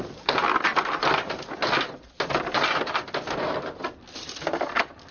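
Steel anchor chain rattling and clinking as it is pulled out of a pickup bed and handled by hand, in irregular bursts with a short pause about two seconds in.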